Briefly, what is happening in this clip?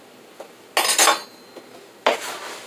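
Sugar being scooped with a plastic measuring cup from a plastic tub and leveled with a knife. A scraping rustle comes first.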